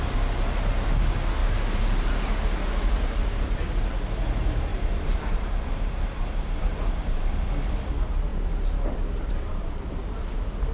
stuttgart, dorotheenstraße, unter arkaden
gang unter den arkaden der alten markthalle, schritte, verkehr
soundmap d: social ambiences/ listen to the people - in & outdoor nearfield recordings